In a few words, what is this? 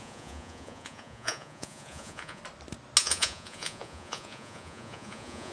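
bicycle tool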